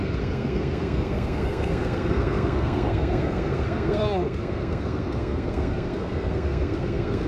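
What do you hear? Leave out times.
Steady outdoor traffic and street noise.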